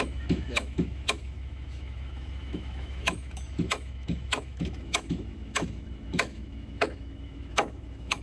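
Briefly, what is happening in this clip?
Lever chain hoist being ratcheted.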